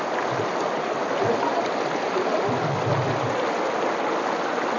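Shallow mountain stream rushing steadily over rocks and stones.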